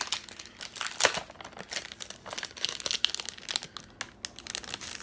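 Clear plastic wrapper crinkling and crackling in irregular snaps as it is handled and opened around a stack of card-stock postcards, with one louder crackle about a second in.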